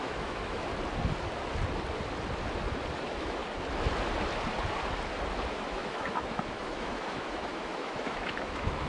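Shallow river running over a cobble riffle: a steady rush of moving water, with light wind buffeting the microphone at times.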